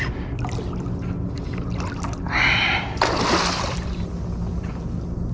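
A hooked drum thrashes and splashes at the surface beside a kayak about three seconds in. It is preceded by short whirring bursts from the spinning reel as the fish is fought in.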